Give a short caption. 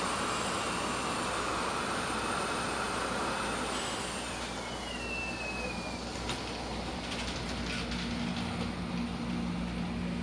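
MTR A-train electric multiple unit running along the line, heard from inside the car: a steady rumble of wheels on rail under a whine from the traction equipment that wavers in pitch.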